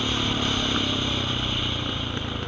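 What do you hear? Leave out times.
Sport quad bike's engine under way on the road, its revs climbing and dropping.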